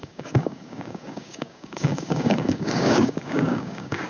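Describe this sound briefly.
Handling noise.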